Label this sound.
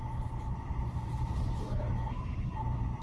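room hum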